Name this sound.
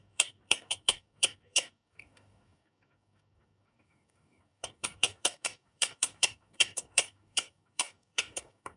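finger snapping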